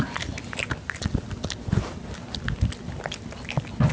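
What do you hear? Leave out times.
Boston terrier chewing and gnawing on a boiled pork rib bone, with irregular crunching and clicking bites as it works at the soft end of the bone.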